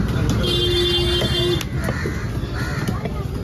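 Steady rumble of street traffic with a single vehicle horn held for about a second, starting about half a second in. A few sharp knocks of a knife blade on a wooden chopping block sound through it.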